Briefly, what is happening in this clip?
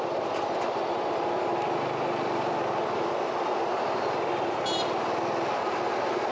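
Steady road and wind noise of a motorcycle under way, with the engine's hum running constantly underneath.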